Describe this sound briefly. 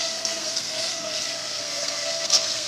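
Electric motors of upgraded FT009 RC racing speedboats running flat out across a pond, a steady high whine that wavers slightly in pitch, over a hiss.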